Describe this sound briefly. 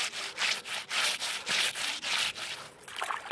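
Fish being cleaned by scraping and rubbing it against a rough rock: rapid, rhythmic scraping strokes, in runs with pauses.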